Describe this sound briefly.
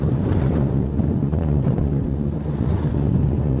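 Motorcycle running on the move, its engine rumble mixed with steady wind noise on the microphone.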